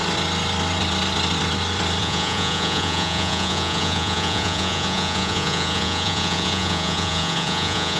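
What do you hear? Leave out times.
Outrigger boat's engine running steadily at cruising speed, a constant hum.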